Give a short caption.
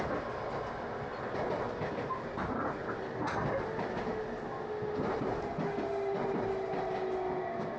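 Running sound inside a JR Kyushu 813 series EMU motor car.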